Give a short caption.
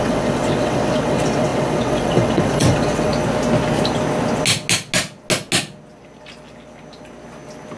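Kitchen handling sounds at a wooden cutting board during eel preparation.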